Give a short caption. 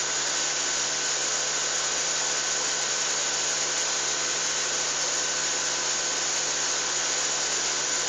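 Small boat's outboard motor running steadily at speed, one even drone with no change in pitch, over the hiss of water rushing past the hull and wake.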